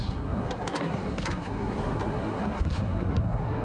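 Car door unlatched and swung open, with a sharp click about one and a half seconds in, over a steady low rumble.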